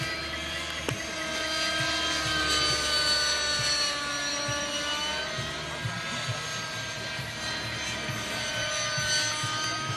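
Align T-Rex 600 radio-controlled helicopter flying overhead: a steady high whine from its motor and rotors, its pitch shifting slightly up and down as it manoeuvres.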